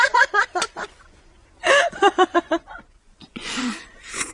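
A person laughing in two bursts, each a quick run of short ha-ha syllables, followed near the end by a breathy sigh.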